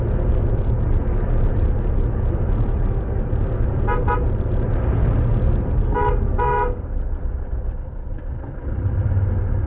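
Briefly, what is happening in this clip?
Vehicle driving along, its engine and road noise a steady low rumble.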